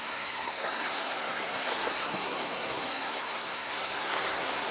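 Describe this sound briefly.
Sea water washing in among rocks.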